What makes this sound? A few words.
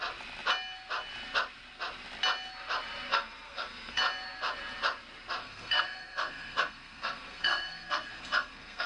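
model locomotive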